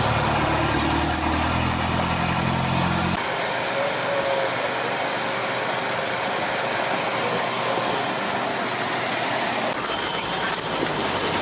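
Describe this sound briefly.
Air-cooled Volkswagen Beetle flat-four engine running as the car rolls in at low speed.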